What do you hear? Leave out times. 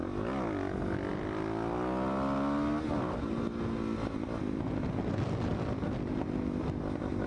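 Suzuki DR-Z400SM supermoto's single-cylinder engine running under way, its revs rising and falling with the throttle.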